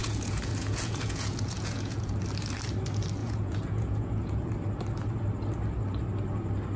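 Close-up chewing of a mouthful of sauced shawarma: irregular small crackles and wet mouth smacks throughout, over a steady low hum.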